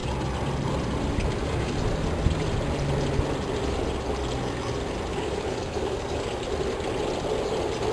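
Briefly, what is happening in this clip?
G-scale model freight train rolling along garden track: a steady mechanical running of the geared motor and wheels, with faint ticking.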